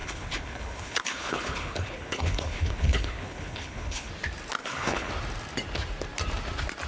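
Badminton rally: sharp, irregular racket strikes on the shuttlecock, a second or two apart, over the dull thuds of players' footwork on the court.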